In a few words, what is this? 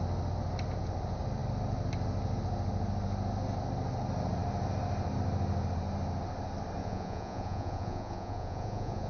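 machine hum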